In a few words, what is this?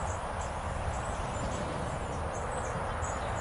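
outdoor ambience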